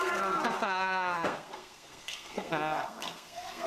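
Food sizzling as it is stir-fried in a wok, stirred with a metal spatula. A woman's voice, drawn out in pitch, sounds over it in the first second and a half and again shortly after halfway.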